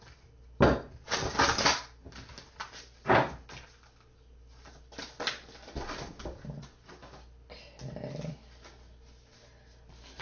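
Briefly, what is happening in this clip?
A deck of oracle cards being shuffled by hand: short rushing riffles of cards, about four of them, among sharp slaps and taps of the cards.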